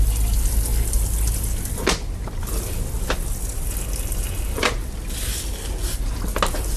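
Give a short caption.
Water sprinkling from a plastic bottle with holes punched in it onto leaves and soil: a steady hissing spray, with several sharp clicks scattered through it.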